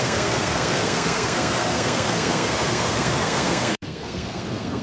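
Floodwater rushing loudly and steadily past a water-level gauge post. About four seconds in it cuts off abruptly, giving way to a quieter steady rush.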